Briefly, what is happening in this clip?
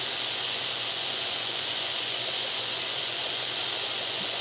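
Steady, high-pitched hiss of air rushing through a carpet-cleaning vacuum hose and wand.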